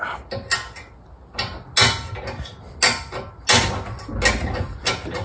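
Helicoil tap cutting threads in a steel bolt hole, turned by a T-handle tap wrench: a string of irregular sharp clicks and creaks as the tap bites and is worked back and forth to break off the chips. The two loudest clicks come a little over two seconds and about three and a half seconds in.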